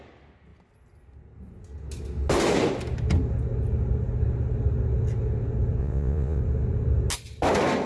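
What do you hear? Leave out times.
Glock 43 9mm subcompact pistol with a ported compensator fired in an indoor range, each shot ringing off the walls. About a dozen shots.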